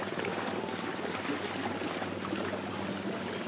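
River water lapping and trickling over stones at the shore, a steady rushing sound.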